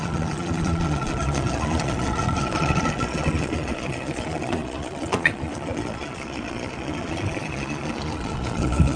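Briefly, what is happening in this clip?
Motorboat engine running steadily.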